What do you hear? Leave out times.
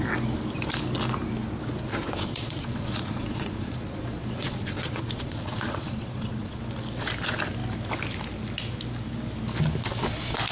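Clear jelly cube slime being squeezed and kneaded by hand: wet crackling, popping and squelching as the slime and jelly cubes are squished.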